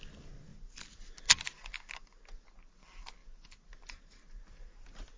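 Irregular clicks and ticks from a baitcasting fishing reel being handled, the loudest about one and a half seconds in.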